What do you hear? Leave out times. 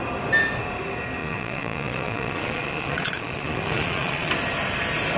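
Steady mechanical hum of factory machinery, with a few sharp metal clicks as the steel change parts of an NJP800 capsule filling machine are handled.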